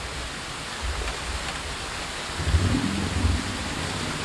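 Steady rushing of a nearby waterfall, with a low rumble swelling about a second in and again around three seconds in.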